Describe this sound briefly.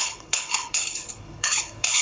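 Metal spoon clinking and scraping against a ceramic plate and bowl while chicken sandwich filling is spooned out and spread on bread: a run of sharp, irregular taps through most of the stretch.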